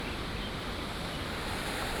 南迴公路, Duoliang, Taimali Township - Morning on the coast
Beside the road, Traffic sound, early morning, Chicken roar, birds sound, Sound of the waves
Binaural recordings, Sony PCM D100+ Soundman OKM II